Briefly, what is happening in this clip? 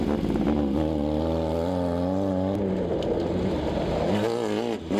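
Off-road race car engines revving hard as the cars pass close on a dirt course, the pitch rising and falling with the throttle.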